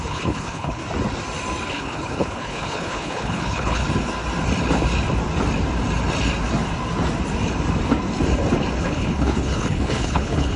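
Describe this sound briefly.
Class 52 'Western' diesel-hydraulic locomotive's twin Maybach engines working a train, heard from the coach behind, over wheels running on the track.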